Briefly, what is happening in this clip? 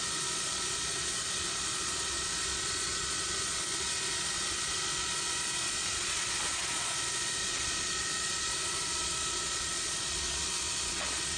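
Chevalier QP2033-L CNC vertical machining center running, a steady hiss under a whine of several steady tones.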